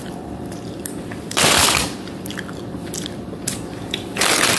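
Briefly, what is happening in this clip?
Close-miked eating of chicken wings.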